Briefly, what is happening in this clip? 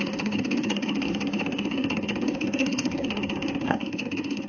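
Stepper motors of a MakerFarm Prusa i3 3D printer whining as the print head traces the first layer.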